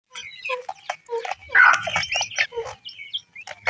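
Francolin hen and chicks calling: a quick run of short clucks and chirps at differing pitches, with a louder, rougher burst just under two seconds in.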